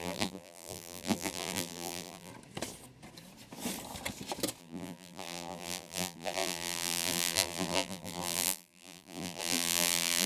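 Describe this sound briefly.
Cardboard and styrofoam packaging being handled: a boxed statue slid out of its cardboard shipping carton and a taped styrofoam shell lifted out.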